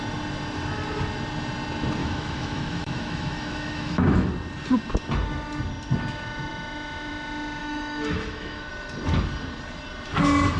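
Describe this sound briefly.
Tyre changer working a large tractor tyre onto its steel rim: a steady machine hum while the wheel is turned, broken by several clanks and thumps.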